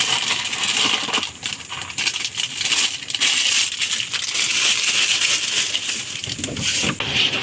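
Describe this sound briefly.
A block of dry instant noodles being crushed and broken up by hand, a dense crackle of snapping pieces that rattle into a plastic tub.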